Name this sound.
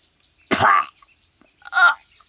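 animal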